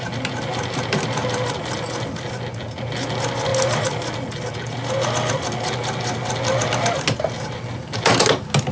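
Juki sewing machine running steadily, stitching a zipper to a fabric panel, for about seven and a half seconds before it stops. A brief loud clatter of clicks follows near the end.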